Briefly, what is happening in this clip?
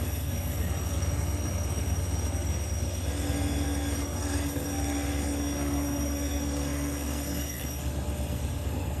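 Delta cabinet table saw running as a padauk and walnut board is fed along the fence, the blade trimming a thin strip off the edge to square it. The saw's steady hum runs under a higher cutting sound that fades after the cut.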